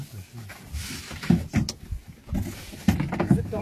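Low voices in the background, broken by several sharp knocks or clicks: two about one and a half seconds in, two more after three seconds.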